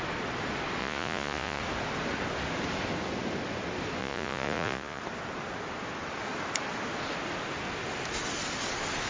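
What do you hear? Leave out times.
Steady rushing wind noise on the microphone.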